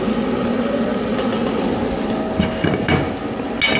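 Low steady kitchen background, then a few sharp knocks and clicks of a metal cheese grater and utensils set on the steel worktop in the last second and a half.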